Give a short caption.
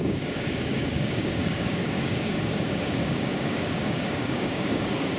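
Ocean surf washing onto a sandy beach, a steady even rush of noise.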